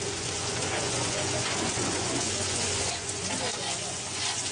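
Fish fillets sizzling in oil on a hot flat griddle: a steady crackling hiss, with a low steady hum beneath.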